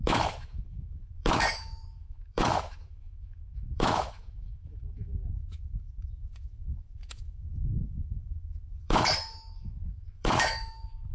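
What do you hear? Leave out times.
Glock pistol shots.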